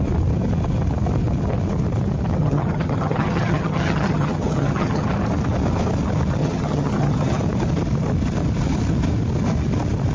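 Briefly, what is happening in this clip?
Steady rumble of wind buffeting the microphone on a moving motorbike, with the motorbike engines running at a steady cruise beneath it.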